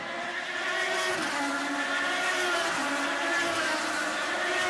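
IndyCar race cars' engines running hard on the street circuit, several at once. The pitch drops in steps and climbs again, and the sound swells from about half a second in and eases off near the end.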